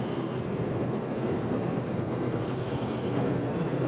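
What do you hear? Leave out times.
Plant machinery running steadily in a wastewater plant basement.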